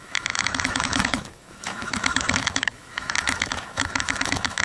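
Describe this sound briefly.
Small toy-grade remote-control car's electric motor and drivetrain running in repeated spurts, with dense clicking and wheel noise.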